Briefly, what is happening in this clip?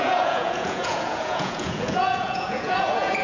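A basketball bouncing repeatedly on a gym floor during play, under the voices of players and spectators calling out.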